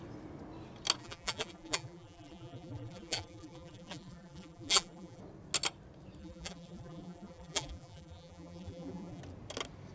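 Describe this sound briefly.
Light metallic clicks and clinks at irregular intervals, made by hand tools and small engine parts being handled during work in the engine bay.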